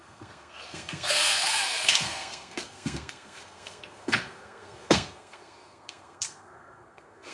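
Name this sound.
power drill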